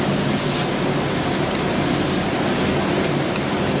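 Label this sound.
background hum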